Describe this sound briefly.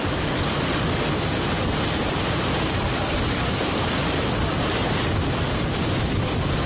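Steady wind noise on the microphone over the rush of water and engine of a moving boat at sea.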